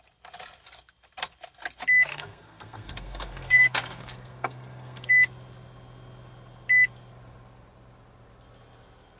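Keys jangling, then the 2016 Nissan Versa Note's 1.6-litre four-cylinder engine starting about two and a half seconds in and settling into a steady idle. A warning chime beeps four times, about a second and a half apart.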